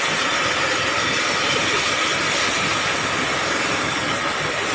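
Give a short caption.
Steady rushing noise of a burning bus being hosed down: the fire and the hose's water spray together, with no letup.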